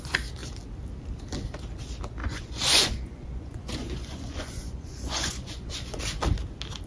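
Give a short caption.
Paper inner sleeve of a vinyl LP rustling in short, faint swishes as the record is slid out of it and the sleeve is handled.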